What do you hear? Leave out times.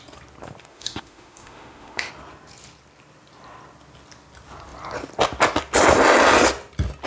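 Close-miked eating of kalguksu noodle soup and spicy kimchi: steady chewing and crunching with many small wet clicks. Several long, loud slurps break in.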